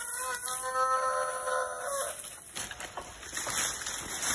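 A rooster crows once, a single long call lasting nearly three seconds, followed by the rustle of dry stalks being handled and bundled.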